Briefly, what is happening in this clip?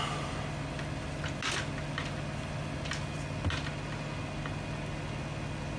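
A few sharp clicks and taps of small parts and wire being handled on a workbench.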